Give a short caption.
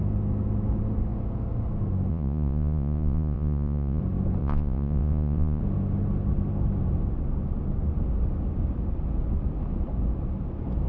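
Ram 3500 heavy-duty pickup heard from inside the cab while accelerating onto the highway.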